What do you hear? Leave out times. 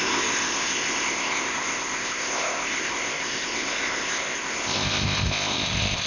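Long-handled chipping hammer running continuously, its chisel bit breaking up and prying out a sawed-up concrete floor slab.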